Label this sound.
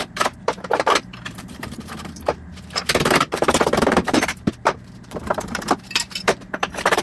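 angle grinder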